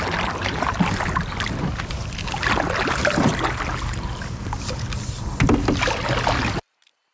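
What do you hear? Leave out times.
Canoe being paddled: the paddle blade swishes and splashes through the water stroke after stroke, with a few sharp knocks of the paddle against the canoe.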